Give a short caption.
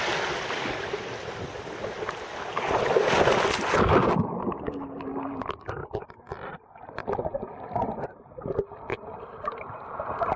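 Sea washing against a rocky shore, with wind rushing on the microphone, swelling and easing.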